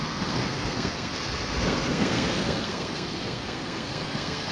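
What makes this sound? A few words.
ocean waves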